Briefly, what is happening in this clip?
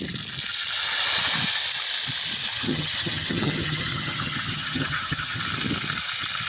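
Trout pieces sizzling and frying on a sac, a round iron griddle over a wood fire: a steady hiss, with heavier low rumbles that come and go over it.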